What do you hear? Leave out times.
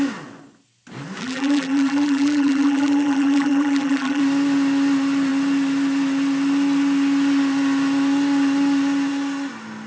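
Countertop blender blending milk with crumbled peanut candy, its motor running at a steady high pitch.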